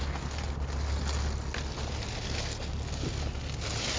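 Leaves and twigs of an Indian jujube tree rustling and crinkling close to the microphone, with one sharp snap about one and a half seconds in and a low steady rumble underneath.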